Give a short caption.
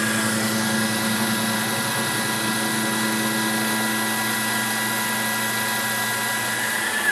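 Milling machine cutting a flat with a 3/8-inch powdered-metal roughing end mill, under a hissing air-mist coolant spray. The hiss starts suddenly at the outset.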